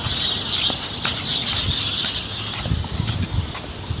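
A flock of small birds chirping, a dense chatter of many short high calls overlapping each other, thinning out near the end, over a low rumble.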